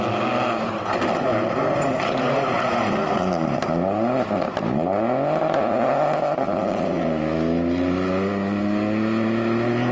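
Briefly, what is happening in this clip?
Rally car engines revving hard as the cars drive past at speed.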